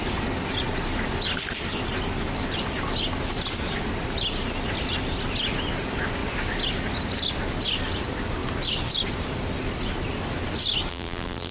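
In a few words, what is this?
squeaky toy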